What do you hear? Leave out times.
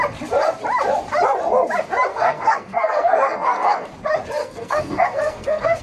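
Several caged dogs barking and yelping at once, a dense run of short, overlapping barks with no letup.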